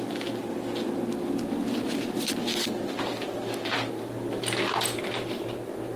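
Handling noise from a phone camera being carried: rustling and a few sharp clicks, the loudest about two and a half and four and a half seconds in, over a steady low hum.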